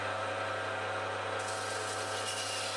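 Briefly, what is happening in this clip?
Metal lathe starting up and running with a steady motor hum as the chuck spins.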